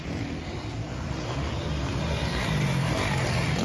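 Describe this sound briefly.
Motocross dirt bikes' engines revving hard as the bikes pass one after another, the pitch rising and falling with the throttle and gear changes.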